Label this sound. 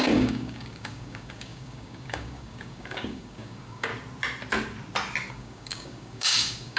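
plastic blocks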